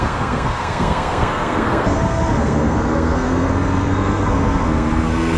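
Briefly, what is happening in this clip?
Road traffic noise and wind on the microphone while riding a bicycle beside moving cars.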